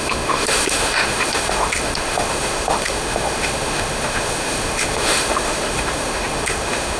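A person chewing mouthfuls of stir-fried spicy pork wrapped in fresh vegetable leaves, close to the microphone. There are many short, sharp mouth clicks and smacks at an irregular pace.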